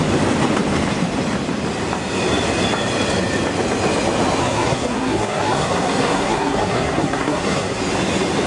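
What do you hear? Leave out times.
Freight cars of a long CN freight train rolling past, a steady rumble and rattle of steel wheels on rail with faint high-pitched wheel squeal.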